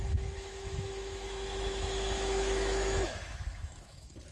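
Electric surface jet pump running with a steady hum and hiss, not building pressure because air is getting into the line. It is switched off about three seconds in and its pitch slides down as the motor stops. A single sharp knock comes just after the start.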